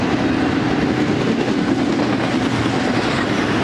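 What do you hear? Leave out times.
Double-stack intermodal train's container-laden well cars rolling past: the steady noise of steel wheels running on the rails, with a faint steady whine under it.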